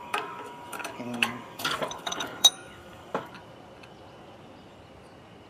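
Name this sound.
shop press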